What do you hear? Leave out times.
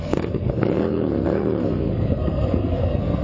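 Harley-Davidson Fat Boy Lo's air-cooled V-twin running steadily at idle among other idling motorcycles.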